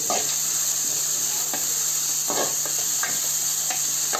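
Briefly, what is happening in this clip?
Sliced onions, green chillies and peppercorns sizzling in oil in a thin metal pan while a steel spatula stirs them, scraping and knocking against the pan in short, irregular strokes over a steady frying hiss.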